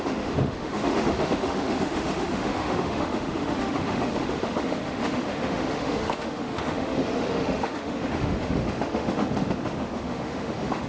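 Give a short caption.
Autorack freight cars rolling past at speed: a steady rumble and rattle of steel wheels on rail, with scattered sharp clicks of wheels over the track.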